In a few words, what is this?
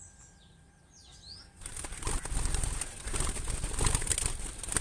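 dove wings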